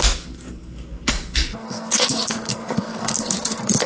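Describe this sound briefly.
Plastic heat-shrink wrap on a lithium-ion battery pack being snipped open and peeled off by hand.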